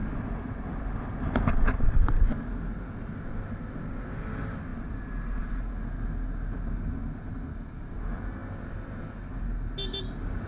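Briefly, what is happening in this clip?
Motorcycle riding along a road: a steady mix of engine and wind noise.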